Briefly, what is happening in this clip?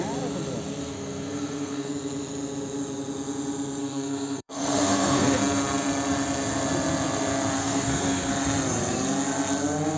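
Multirotor crop-spraying drone's rotors humming steadily as it hovers.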